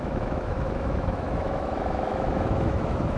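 BMW G 650 GS Sertao's single-cylinder engine running at a steady cruise, mixed with wind rush on the camera microphone.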